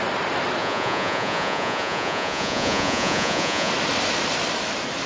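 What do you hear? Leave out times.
Ocean surf breaking on a sandy beach.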